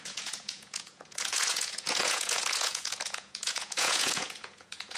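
Crinkly gift packaging being handled, rustling and crackling in several short, irregular spells.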